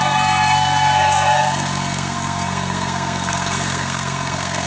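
Small Plymouth switcher locomotive sounding its horn in a steady chord that cuts off about two seconds in, with the locomotive's engine running steadily underneath.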